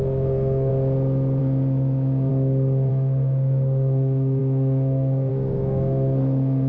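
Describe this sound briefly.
Cessna 414A's twin turbocharged Continental six-cylinder piston engines and propellers droning steadily in flight, heard inside the cockpit. The drone is a strong low hum whose upper tones swell and fade.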